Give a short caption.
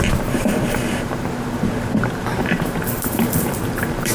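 Handling noise close to the microphone: scattered clicks, knocks and rustles.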